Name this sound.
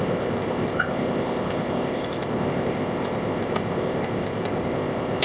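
tweezers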